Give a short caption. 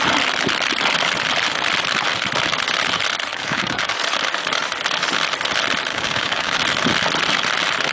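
Mountain bike riding over a dry dirt singletrack: tyres rolling over grit and dry leaf litter make a steady, dense crackle of tiny clicks, with small knocks from the bike over bumps.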